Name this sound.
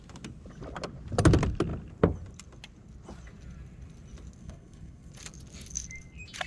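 boat deck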